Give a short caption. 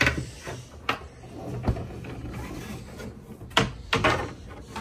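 Network cable and a fish stick being pulled through a wall cavity, rubbing and scraping against the framing in irregular strokes, with a few sharper knocks and scrapes along the way.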